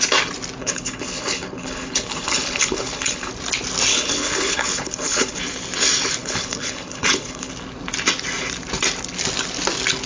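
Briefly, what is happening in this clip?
Close-miked eating of crispy fried chicken: crackling of the crunchy batter as it is bitten, chewed and pulled apart, a steady run of sharp crackles and clicks.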